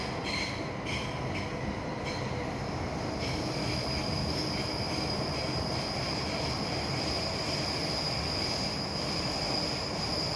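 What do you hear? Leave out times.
MTR M-Train electric multiple unit running between stations, heard from inside the car.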